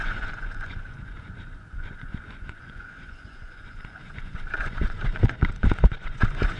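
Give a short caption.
Mountain bike ridden fast over dirt and loose rocky trail: wind buffeting the microphone and a low rumble.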